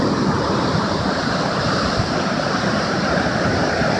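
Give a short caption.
Ocean surf breaking and washing in on the beach.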